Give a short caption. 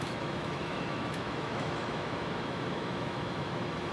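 Steady background noise of a large aircraft assembly hall: an even hum and hiss of the factory floor, with a few faint clicks.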